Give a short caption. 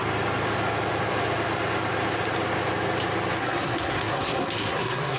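T-55 tank's V12 diesel engine running steadily.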